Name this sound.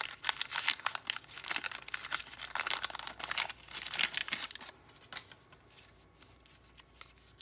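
wax paper wrapper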